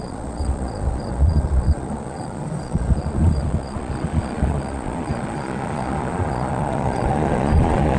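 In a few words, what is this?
cricket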